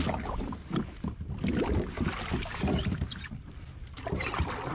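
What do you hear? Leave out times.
Old Town Sportsman PDL 120 plastic pedal kayak being launched and pedalled: irregular knocks and bumps against the hull, with water sloshing.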